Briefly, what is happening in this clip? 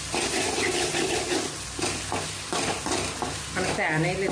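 Tomato masala sizzling in oil in a metal kadai while a metal spoon stirs it, with sharp clicks and scrapes of the spoon against the pan.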